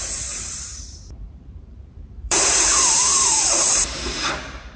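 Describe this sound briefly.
A man exhaling hard through the mouth in a series of loud breathy blasts.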